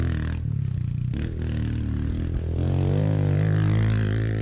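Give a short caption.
Kawasaki KLX pit bikes' small four-stroke single-cylinder engines revving up and down as they accelerate through dirt-trail turns.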